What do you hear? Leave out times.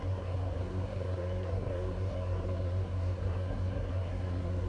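Boat engine running steadily while the water taxi is under way: a continuous low drone with a steady hum on top.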